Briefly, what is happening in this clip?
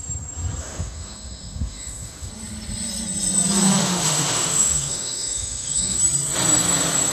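Quadcopter with SunnySky 800kv brushless motors and 11x4.5 carbon propellers buzzing in flight, its pitch wavering up and down as the throttle changes.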